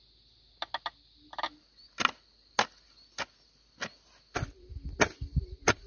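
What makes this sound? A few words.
hoe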